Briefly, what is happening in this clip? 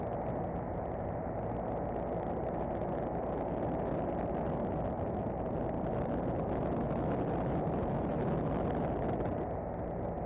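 Paramotor's two-stroke engine and propeller running steadily in flight: a loud, continuous drone with slight swells in level.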